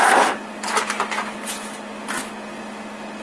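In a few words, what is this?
plastic packaging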